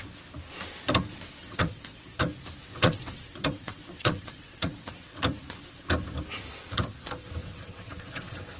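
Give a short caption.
Lubricated quarter-inch BSP hand tap cutting a thread into a brass door knob, turned with a bar tap wrench.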